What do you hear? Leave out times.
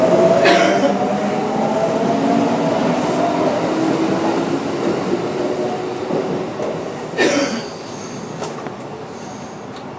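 Kintetsu 9820 series electric train heard from on board.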